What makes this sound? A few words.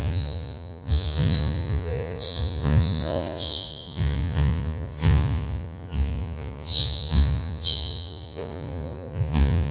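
basketball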